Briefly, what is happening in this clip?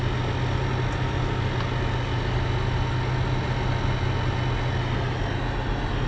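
Steady mechanical hum inside a parked car: the car's engine idling together with a small portable air conditioner running off a 4000 W DC power inverter.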